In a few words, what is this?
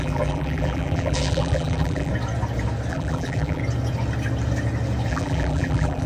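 aquarium pump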